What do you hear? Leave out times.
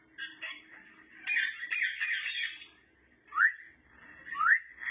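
African grey parrot calls.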